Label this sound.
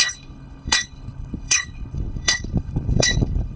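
hammer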